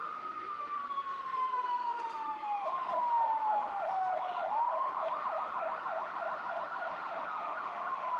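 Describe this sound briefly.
Several fire engine sirens wailing at once, their slow rising and falling wails overlapping and crossing, with a fast pulsing siren tone among them.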